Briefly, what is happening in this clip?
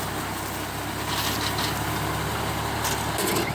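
Tractor diesel engine running steadily under load while pulling a Redlands SBR 330 round baler through straw, the baler's pickup and bale chamber clattering with small clicks throughout. A single loud clank stands out late on.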